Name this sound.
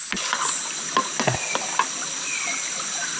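spoon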